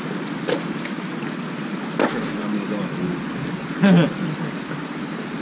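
A single sharp knock about one and a half seconds in, the loudest sound, over a steady background hiss.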